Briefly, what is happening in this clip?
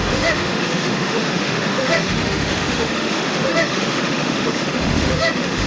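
Diesel locomotive horn blowing long blasts.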